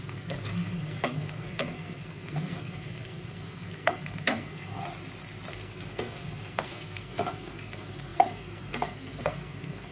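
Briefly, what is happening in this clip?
Ginger-garlic paste, slit green chillies and curry leaves frying in hot oil in a non-stick kadai. A steel spatula stirs through them, clicking and scraping against the pan at irregular moments.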